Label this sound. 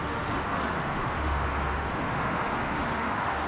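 ambient noise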